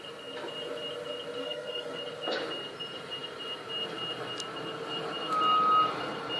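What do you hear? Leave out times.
Volvo refuse truck reversing: its reversing alarm sounds a steady run of high beeps over the diesel engine running, growing louder as the truck comes closer.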